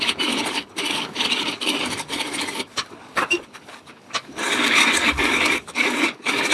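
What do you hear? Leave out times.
A hand file rasping over the old wooden handle stub lodged in a steel hammer head's eye, in repeated scraping strokes with short pauses between them, wearing the wood down to the head.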